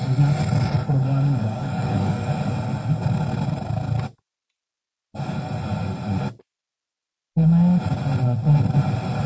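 FM radio talk broadcast playing through a mini hi-fi system's tuner, a voice over a background of reception noise. The sound cuts out completely twice, for about a second each time, around the middle, as the tuner mutes while it is stepped to a new frequency.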